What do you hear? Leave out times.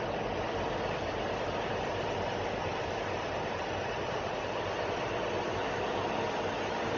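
Semi truck's diesel engine running steadily, with road noise, heard from inside the cab while the truck rolls slowly in traffic.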